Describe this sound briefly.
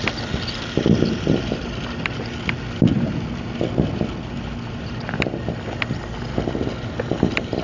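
A battery-powered Thomas & Friends Trackmaster toy train running around its plastic track, its motor whirring, with many short sharp clicks scattered throughout.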